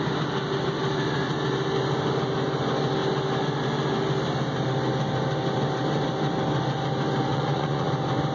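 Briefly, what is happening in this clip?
Packer 750 wood grinder's engine running steadily, with an unchanging hum and whine and no rise or fall in speed.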